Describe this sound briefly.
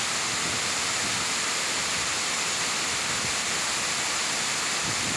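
Wide, multi-tiered waterfall pouring over rock into its pool: a steady, even rush of falling water.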